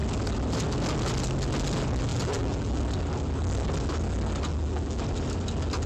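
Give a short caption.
Land Rover engine heard from inside the cab, running continuously, its pitch rising and falling several times as the throttle is worked along a rutted dirt track. Constant irregular rattles and knocks from the vehicle's body and suspension over the rough ground sound throughout.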